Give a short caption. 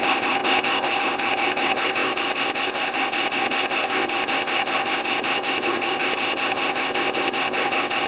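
Metal lathe running steadily under a roughing cut on a cast iron engine column, a constant motor and gear whine over the hiss of the cut.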